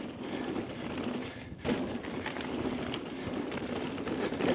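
Mountain bike rolling fast down a dusty dirt trail: steady rushing tyre-on-dirt noise with light rattle from the bike, dipping briefly about two seconds in.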